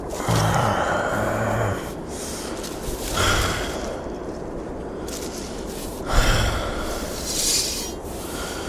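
A man's faint breaths and sighs as he comes round lying face down, about four of them a couple of seconds apart, the loudest a little after the middle.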